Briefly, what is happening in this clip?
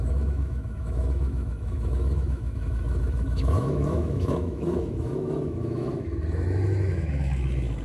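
A high-performance car engine running and revving loud, its note rising and falling several times.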